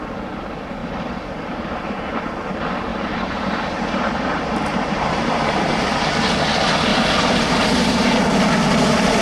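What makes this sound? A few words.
motorboat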